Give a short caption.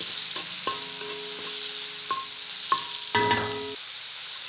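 Mushrooms and capsicum sizzling in oil in a pan while being stirred, with a steady hiss and frequent small clicks and scrapes of the spatula against the pan.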